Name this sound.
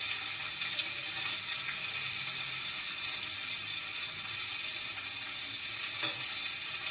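frying pan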